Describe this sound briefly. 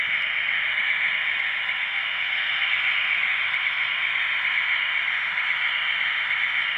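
OO-gauge model train with a camera wagon running along the track: a steady whir of motor and wheels on rail.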